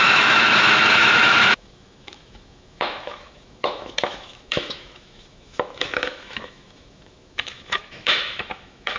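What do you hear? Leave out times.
Food processor motor spinning up to speed.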